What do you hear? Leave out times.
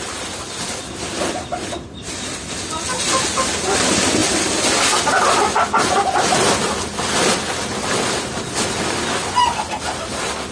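Chickens clucking, over the crinkle and rustle of a sack and dry straw bedding being scooped by hand into nest boxes.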